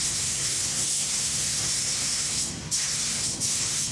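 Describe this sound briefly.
Hose-fed paint spray gun hissing steadily as a top coat is sprayed.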